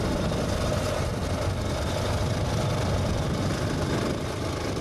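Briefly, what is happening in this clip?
Motorcycle riding along a dirt road: steady engine and wind noise with no change in pace.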